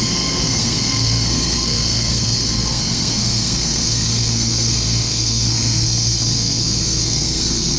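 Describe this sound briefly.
Taiwan Railways EMU3000 electric multiple unit pulling into an underground platform. Its rumble builds as it approaches.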